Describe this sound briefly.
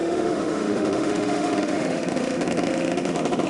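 Racing speedboat engine running steadily.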